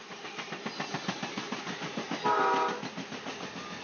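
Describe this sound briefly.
Amtrak bilevel passenger train passing close by, its chime horn sounding a long blast, a short one and another long one. Between the blasts the wheels clack rapidly over the rail joints, and the rumble fades away after the last blast as the train recedes.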